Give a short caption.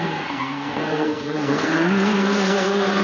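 Rally car engine revving hard at full throttle.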